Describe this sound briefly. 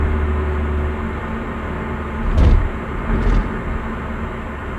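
Steady engine and road noise inside the cabin of a Hyundai Avante AD (Elantra) on the move.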